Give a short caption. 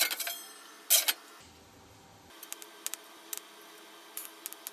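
Light metallic clicks, taps and scrapes of steel parts and tools being handled on a steel welding table. They come in two clusters.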